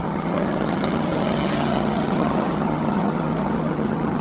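Idling fire engines' diesel engines making a steady, even drone.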